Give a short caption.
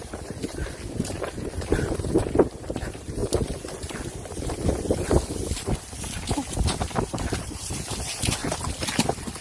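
Hoofbeats of ridden horses moving fast on a sandy dirt trail: a dense, uneven run of knocks.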